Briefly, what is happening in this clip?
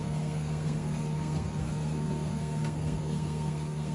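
Outboard motor of a small fishing boat running steadily at cruising speed, with a constant low engine drone over the rush of water against the hull.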